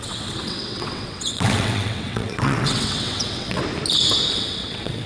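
A basketball bounces twice on a hardwood gym floor, about a second apart, while sneakers squeak on the court in short high chirps.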